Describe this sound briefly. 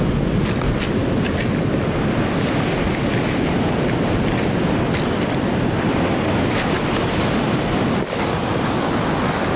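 Surf breaking and washing on a beach, a steady loud rush, with scattered small clicks from fishing tackle being handled close by.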